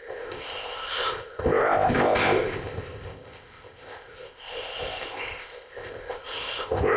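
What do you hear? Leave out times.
Shin kicks landing on a car tyre mounted on a free-standing boxing stand.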